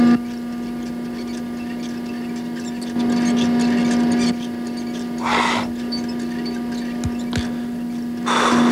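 A steady electric hum that steps louder and softer, with two short whooshing swells of noise about five and a half and eight and a half seconds in.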